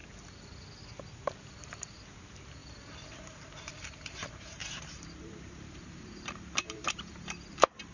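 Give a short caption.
A cleaver scraping scales off a large fish and striking a wooden chopping block: scattered sharp knocks with scraping between them, a few of them much louder chops.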